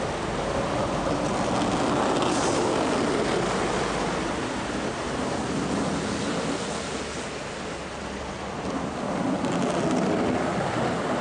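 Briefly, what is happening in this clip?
Heavy snow plow trucks passing close, their diesel engines running while the lowered front plow blades scrape the road and push slush aside in a steady rushing noise.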